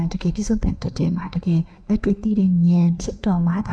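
Only speech: a woman talking steadily into a microphone in a dhamma talk, with brief pauses between phrases.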